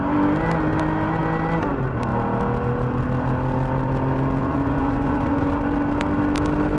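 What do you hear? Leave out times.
The air-cooled flat-six engine of a 1985 Porsche 911 Carrera, heard from inside the cabin while driven hard. It rises in pitch under acceleration and drops back several times as the driver lifts, with a few sharp clicks along the way.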